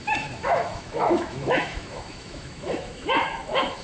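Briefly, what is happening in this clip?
Hunting dogs barking and yelping in many short, separate calls.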